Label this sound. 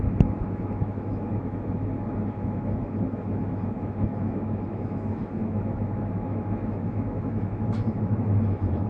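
machine hum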